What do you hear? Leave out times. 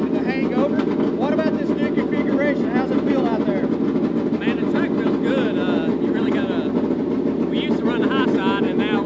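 Steady low drone of engines running at the dirt track, with voices talking over it.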